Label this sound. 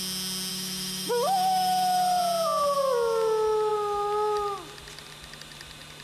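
wolf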